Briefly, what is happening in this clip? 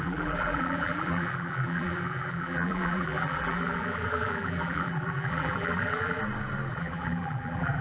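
LS2 V8-swapped Nissan 350Z drifting, heard from inside the cabin: the engine revs rise and fall again and again under load over a steady tire squeal.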